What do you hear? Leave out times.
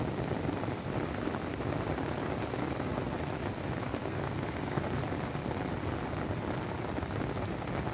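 Heavy rain falling steadily, together with the rush of a swollen, muddy mountain stream in flood pouring over rocks.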